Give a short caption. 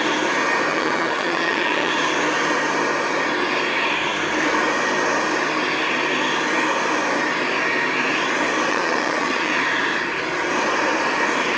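Hoover Convertible upright vacuum cleaner running steadily as it is pushed over a rug.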